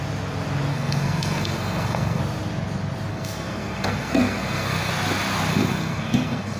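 Hot-air rework station blower running with a steady low hum, with a few light knocks of tools set down on the bench. Near the end a loud high-pitched whine sets in.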